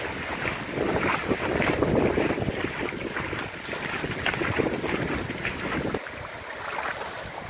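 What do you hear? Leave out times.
Muddy floodwater running across a street, with gusts of wind buffeting the microphone.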